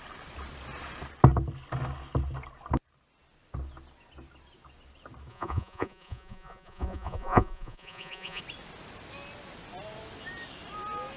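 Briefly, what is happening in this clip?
Kayak paddle knocking against a plastic hull, with water sloshing and a low wind rumble on the mic.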